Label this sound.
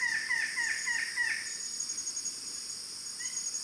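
bird-of-paradise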